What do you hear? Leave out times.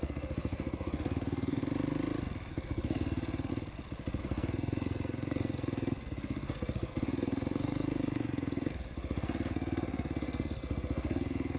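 Supermoto motorcycle engine running at low revs as it rolls along and idles, heard from the rider's position.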